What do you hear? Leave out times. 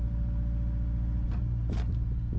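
Kubota KX057-4 excavator's diesel engine running steadily under hydraulic load while its log-splitter attachment grabs and positions a log.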